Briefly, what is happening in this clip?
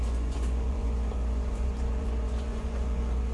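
Steady low hum with several faint steady tones above it, unchanging throughout, and a few faint soft ticks.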